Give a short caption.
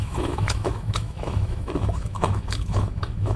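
A man chewing a mouthful of potato chips close to the microphone.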